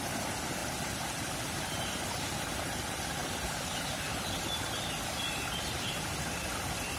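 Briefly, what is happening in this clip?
Small woodland stream splashing down a rocky cascade.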